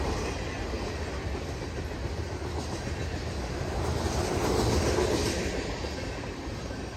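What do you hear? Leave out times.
Freight cars of a passing freight train rolling by close at hand.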